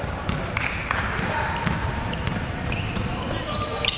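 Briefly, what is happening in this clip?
Basketball bouncing on a hardwood gym floor during play, with scattered sharp impacts and players' voices echoing around the hall.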